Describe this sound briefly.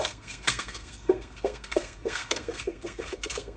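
Hand scissors snipping through paper: a run of short sharp snips with paper rustling.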